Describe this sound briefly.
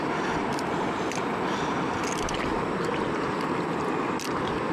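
Steady rush of shallow river water running over rocks, with scattered small splashes and clicks from hands and a fish held in the water.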